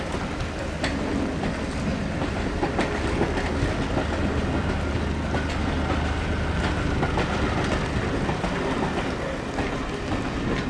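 Railway passenger coaches rolling past at low speed: a steady rumble with the wheels clicking irregularly over rail joints, and a louder clack near the end.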